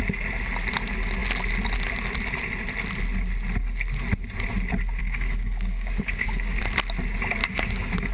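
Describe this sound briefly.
Steady rush of wind buffeting the microphone and water spraying and rushing past a 29erXX skiff's hull as it sails fast in about 30 knots of wind, with a few sharp knocks from the boat.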